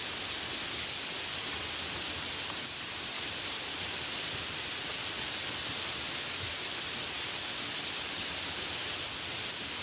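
Steady hiss of rain heard from a car driving in the rain: rain falling on the car and tyres on the wet road, an even rushing noise with no breaks.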